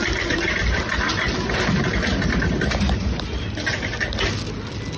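Shopping cart being pushed across a supermarket floor, its wheels and wire basket rattling with many small irregular clicks over a low rumble.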